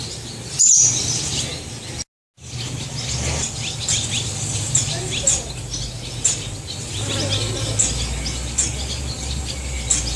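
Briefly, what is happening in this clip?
Nestling birds in a mud nest chirping.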